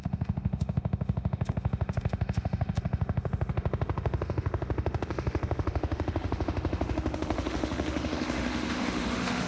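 Helicopter flying low overhead, its rotor blades beating in a fast, even rhythm. A whine beneath falls slowly in pitch as it passes, and the beat smooths out near the end.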